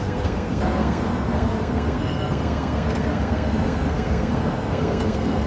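Steady din of a crowded train-station concourse, many commuters walking, over a low rumble. A brief high beep sounds about two seconds in.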